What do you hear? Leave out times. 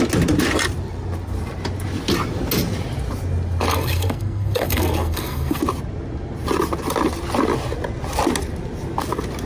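Spare contactors and their boxes being rummaged through and handled: irregular clicks, knocks and short rattles of small hard parts.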